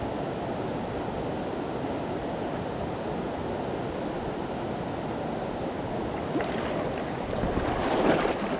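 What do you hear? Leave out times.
River water flowing steadily over a rocky bed, the river running high with snowmelt.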